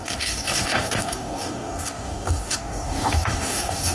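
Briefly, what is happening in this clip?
Lego pieces being handled and snapped together: scattered small plastic clicks and light rattling.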